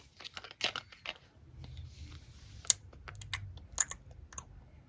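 Light, irregular clicks and taps of hard plastic play food and a toy fork handled against a small plastic plate, the sharpest click about three seconds in.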